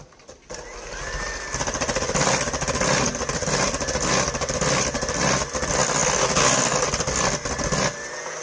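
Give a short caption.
Electric hand mixer beating an egg into creamed butter and sugar, its beaters churning in a steel bowl.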